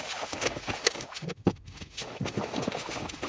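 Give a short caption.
Handwashing dishes under a running kitchen tap: water splashing into the sink, a sponge scrubbing a pot, and occasional clinks and knocks of cookware against the sink.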